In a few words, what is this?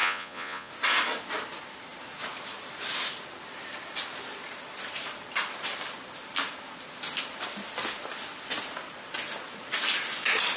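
handling clicks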